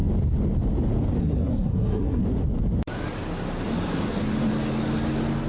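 Strong wind buffeting the microphone on an open boat, over the boat's engine and water noise. About three seconds in, the sound cuts off abruptly and resumes as wind and water wash, with a steady low hum joining for about a second and a half.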